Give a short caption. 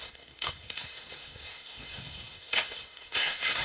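Dry leaf litter and soil rustling and crackling as an uprooted honeysuckle bush's root ball is pulled free and shaken, dirt scattering onto the leaves. Scattered crackles.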